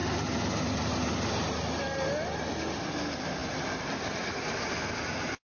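Nazar 930 combine harvester running steadily with a low engine hum while it cuts standing wheat, loudest at the very start and then settling to an even level.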